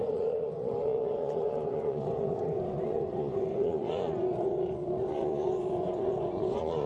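Formula 1 racing powerboat's Mercury V6 two-stroke outboard running flat out, a sustained high engine note heard from a distance, holding steady with small wavers in pitch and a brief wobble about halfway through.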